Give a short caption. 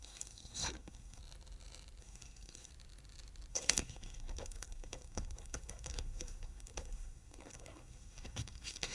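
Playing card slid under the back glass of a Samsung Galaxy S23 to cut through its adhesive: scraping and tearing with scattered clicks.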